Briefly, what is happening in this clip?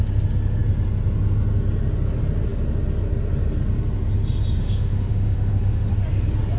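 Car engine idling, heard from inside the cabin as a steady low rumble.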